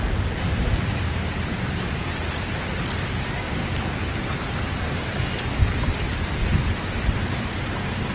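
Wind blowing across the microphone: a steady low rushing noise, with a few louder buffets in the last few seconds.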